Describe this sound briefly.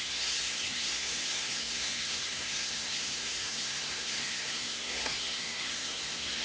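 Seasoned raw chicken thighs sizzling on the hot plate of a countertop electric contact grill.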